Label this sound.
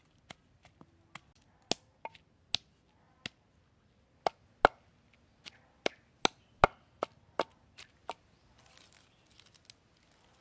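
wooden knocks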